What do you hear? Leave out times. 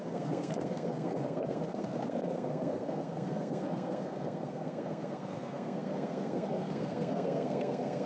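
Electric skateboard wheels rolling over rough, cracked asphalt: a steady rumbling road noise with scattered small clicks and knocks from the cracks, and wind on the microphone.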